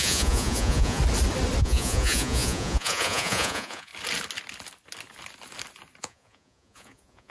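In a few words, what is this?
cling film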